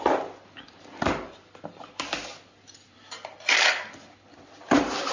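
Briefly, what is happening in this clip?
A parcel being unpacked by hand: irregular knocks, clicks and scrapes of cardboard and packaging.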